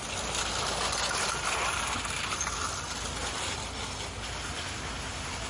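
Steady low rumble of a passenger train, with a louder rushing noise that swells and fades over the first three seconds.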